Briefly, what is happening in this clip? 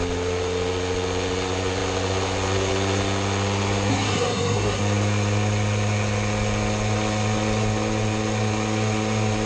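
Jawa Babetta moped's small single-cylinder two-stroke engine running under way, heard from the rider's seat.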